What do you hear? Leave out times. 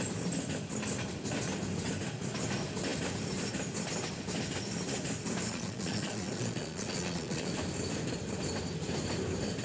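Container freight train's loaded flat wagons rolling steadily past on steel rails: a continuous rumble of wheels with a running clickety-clack.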